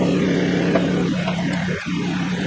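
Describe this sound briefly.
Bobcat CT2040 compact tractor's three-cylinder diesel engine idling steadily, with a few sharp metal clicks as the box blade's ripper shanks and their pins are handled.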